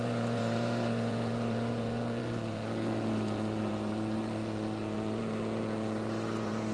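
Engine running steadily, its note shifting slightly about two and a half seconds in.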